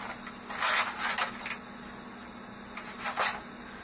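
Clear plastic lure packaging being handled and opened by hand, crinkling and rustling in a few short spells, the loudest around a second in and again near the end.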